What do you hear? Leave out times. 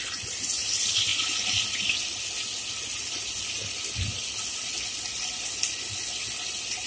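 Butter and oil sizzling steadily in a pot as they melt and heat, stirred with a wooden spatula.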